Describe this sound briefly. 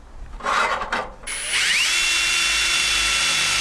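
Drill bits clicking in a plastic bit case as one is picked out.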